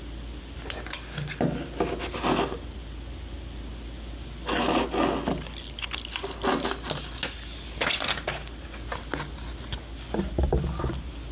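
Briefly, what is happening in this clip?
Plastic protective film being peeled and rubbed off a new iPhone SE by hand: several short crinkling, tearing rasps with small clicks and taps of handling in between.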